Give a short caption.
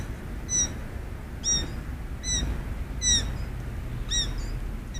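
Roe deer piping calls ("fiepen"), with a spotted fawn at the camera.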